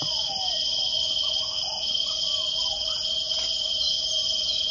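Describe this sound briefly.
Steady insect chorus of cicadas or crickets, several continuous high-pitched tones that hold throughout.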